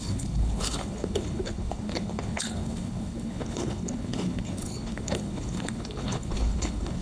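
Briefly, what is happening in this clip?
Close-up chewing and biting of a chicken nugget dipped in sauce, with scattered sharp crunches and clicks.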